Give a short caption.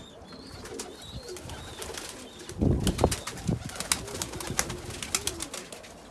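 Pakistani flying pigeons cooing steadily while they bathe in a shallow tray of water.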